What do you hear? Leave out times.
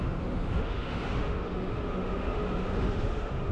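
A Yamaha NMAX scooter's single-cylinder engine running steadily while riding at about 35 to 50 km/h, its note wavering slightly, under heavy wind rumble on the microphone.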